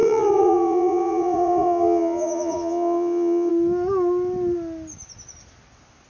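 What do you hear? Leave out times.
A wolf howling.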